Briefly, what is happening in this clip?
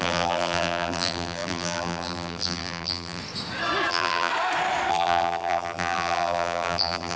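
Basketball game sounds in an echoing gym hall: the ball bouncing on the hardwood court, with voices calling out across the hall.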